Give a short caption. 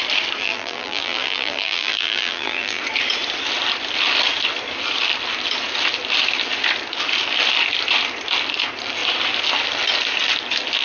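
Hands squishing and mixing shredded colocasia leaves with a wet flour and spice mix in a steel bowl: soft, irregular wet crackling with small clicks.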